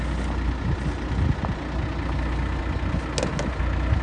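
Truck engine idling steadily, a low even hum, with one short click about three and a half seconds in.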